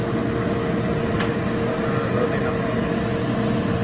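Steady mechanical whir with a constant hum, the running noise of a kitchen stove and appliances while a big stockpot of beef broth heats on a gas burner. A faint tap comes about one and a half seconds in.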